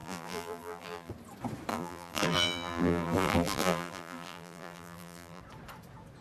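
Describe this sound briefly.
Large kitchen knife cutting up a raw whole turkey on a metal tray: soft slicing and scraping.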